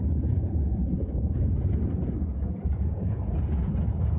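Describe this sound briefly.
Loud, steady low rumble of wind and road noise while riding in the open bed of a moving pickup truck.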